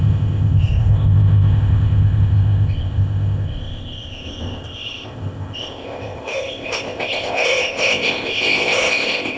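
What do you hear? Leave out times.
Motor vehicles passing on a nearby road: a low engine rumble that swells and fades.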